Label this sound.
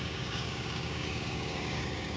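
airplane engine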